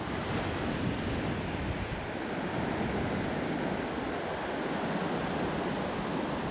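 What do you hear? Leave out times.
Ocean surf washing onto a beach, a steady rush of breaking waves that swells louder a few times, with wind buffeting the microphone.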